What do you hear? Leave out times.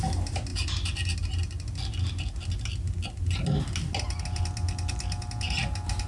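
Molten lead being poured from an electric bottom-pour lead pot into holes in a pine board: a low steady hum under scattered light clicks and knocks of the board and pour spout.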